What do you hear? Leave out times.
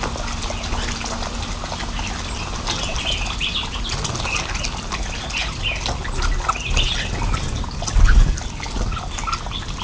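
Bulbuls calling with short, scattered chirps throughout, over light splashing of birds bathing in a shallow pond.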